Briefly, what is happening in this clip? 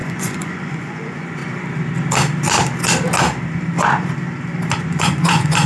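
Kitchen knife chopping tomato and onion on a wooden cutting board.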